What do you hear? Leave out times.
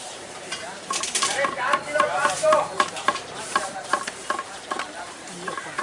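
Kitchen knife chopping bell peppers into strips on a wooden chopping block.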